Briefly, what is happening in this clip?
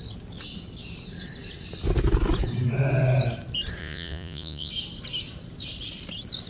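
Black francolin chicks peeping, with many short, high chirps scattered through the time.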